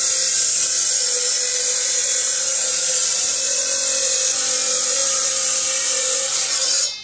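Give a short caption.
Bench-mounted electric stone-cutting disc slicing into a green marble slab: a steady grinding hiss over the motor's whine.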